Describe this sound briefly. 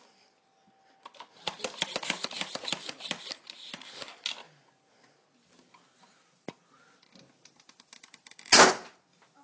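Buzz Bee toy foam-dart blaster being handled.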